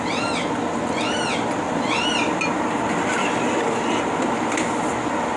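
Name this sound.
animal call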